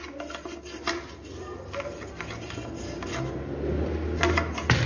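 Scraping and rubbing inside a metal EGR air pipe from a 1.5 dCi K9K diesel engine as oily carbon deposits are scrubbed out with gasoline, with scattered light metallic clicks and knocks.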